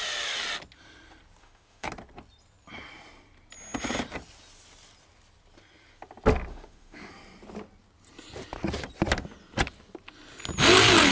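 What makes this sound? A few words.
cordless screwdriver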